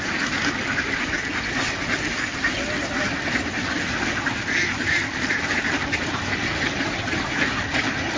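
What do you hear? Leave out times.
A large flock of mallards quacking and chattering, many calls overlapping without a break.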